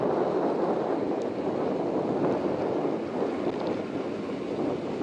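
Steady rushing wind noise on the microphone of a camera carried on a moving bicycle.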